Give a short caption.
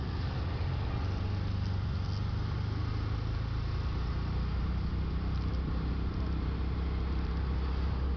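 Motorbike engine running steadily while riding, with busy road traffic around it.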